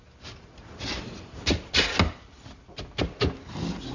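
Mesquite panel and frame pieces knocking and scraping together as the unglued panel is slid into the grooves of its rail and stile. Several short wooden knocks come in the middle, with rubbing between them.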